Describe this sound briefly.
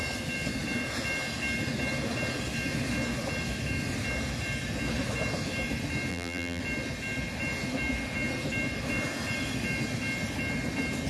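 Double-stack intermodal freight train's container well cars rolling past, a steady loud rumble with several steady high-pitched tones held above it.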